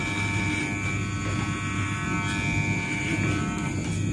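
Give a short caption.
Electric hair clippers buzzing steadily as they cut the lowest band of hair at the side of the head with no guard fitted.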